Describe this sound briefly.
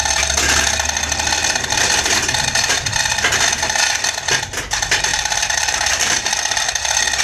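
Continuous metallic rattling and scraping, a dense run of small clicks without a break, as the truck's diesel engine is worked free while hanging on its lifting chain.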